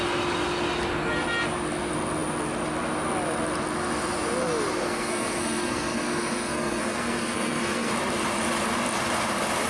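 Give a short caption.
Intercity buses and trucks passing close at speed: a loud rush of engine and tyre noise that swells and fades.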